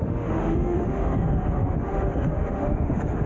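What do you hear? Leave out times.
Wind rushing over the microphone and road noise from a moving electric bike.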